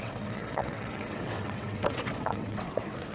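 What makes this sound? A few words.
fish splash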